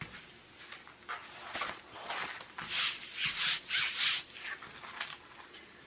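Hands rubbing and sliding over a plastic-film-covered diamond painting canvas, making irregular rustling swishes that are loudest through the middle.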